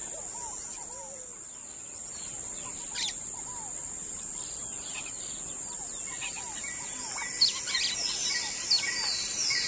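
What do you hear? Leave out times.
Many birds calling and chirping.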